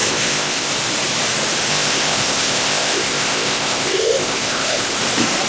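Steady rushing of water in an aquarium pool, an even loud hiss with no breaks.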